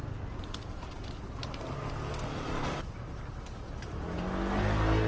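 Roadside traffic noise. About three and a half seconds in, a large vehicle's engine hum rises in pitch and then holds steady and louder, with a few sharp clicks over the rumble.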